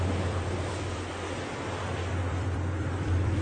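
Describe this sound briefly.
Wind buffeting the microphone and the sea rushing on the open ocean, over a steady low hum.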